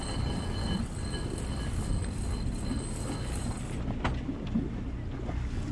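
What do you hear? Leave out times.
Wind buffeting the microphone and water rushing past a sailing yacht's hull as it sails.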